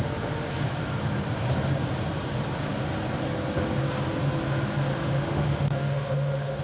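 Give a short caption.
Z2N-family electric multiple unit Z 20777 standing stationary with its on-board equipment running: a steady hum made of a low drone and several higher steady tones.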